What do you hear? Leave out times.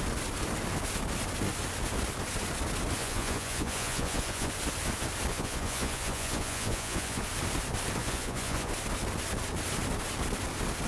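Loud, steady wind buffeting the microphone of a camera on a motorcycle travelling at highway speed, with a low rumble of engine and road beneath it.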